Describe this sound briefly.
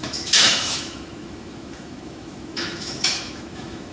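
Short rattles and knocks from hands working at a wire parrot cage.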